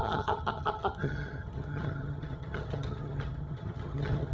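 Pittsburgh incline (funicular) car running along its rails: a low steady rumble, with a brief high squeal about a second in. A person's voice in short pulses during the first second.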